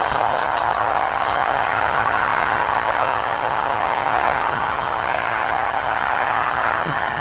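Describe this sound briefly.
Steady background noise with an uneven low rumble and a few faint clicks.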